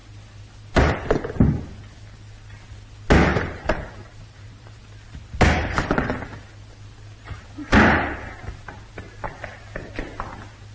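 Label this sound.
axe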